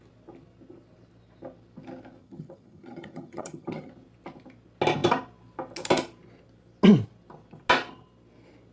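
Metal clicks, clanks and scrapes of locking pliers working on an Arno blender motor's shaft, trying to loosen a fitting that was overtightened and is stuck hard, with several louder knocks between about five and eight seconds in.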